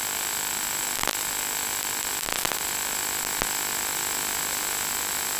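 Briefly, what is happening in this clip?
Steady electrical hum and hiss with a thin high whine.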